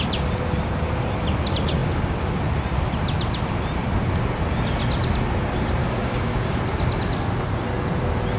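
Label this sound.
train horn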